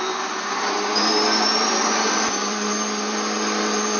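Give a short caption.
Quadro HV0 high shear rotor-stator mill running at full speed while milling lemon pulp fibre, a loud steady machine noise with a low hum and a high whine. The whine climbs slowly in pitch.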